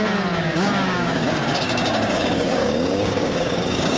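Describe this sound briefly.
Several motocross motorcycles running, their engines rising and falling in pitch again and again as the riders throttle and shift.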